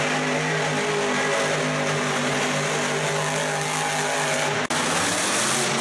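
Monster truck's supercharged, alcohol-burning engine running at high, steady revs, with a deep, even engine note. The sound drops out for an instant about four and a half seconds in, then the engine noise resumes.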